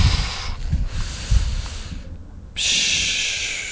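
A man breathing audibly close to a microphone during a pause in speech: a breath of about two seconds, a brief gap, then a second, softer breath.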